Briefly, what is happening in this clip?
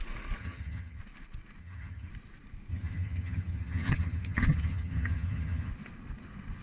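Mountain bike rolling fast down a gravel and dirt trail, heard from a camera mounted on the handlebars: a steady rumble of tyres on the loose surface, broken by sharp clacks as the bike jolts over bumps.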